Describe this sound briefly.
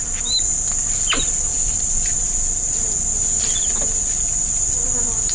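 Steady high-pitched drone of forest insects, with many short chirping calls scattered through it. Occasional soft rustles and clicks come from capuchin monkeys foraging in the dry leaf litter.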